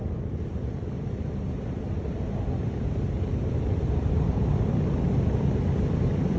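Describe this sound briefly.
Propeller aircraft engines running with a steady low rumble: a vintage DC-3-type transport's twin radial engines turning its propellers as it taxis.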